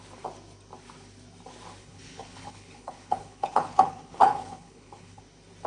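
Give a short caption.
A hand squeezing and kneading buttery crushed biscuit crumbs in a glass bowl.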